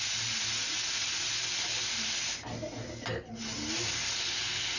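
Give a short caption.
Aluminium stovetop pressure cooker venting steam through its whistle vent with a steady hiss as the weight is lifted with a spoon to release the pressure after the first whistle.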